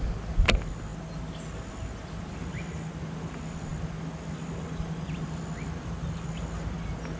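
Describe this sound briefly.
Outdoor ambience.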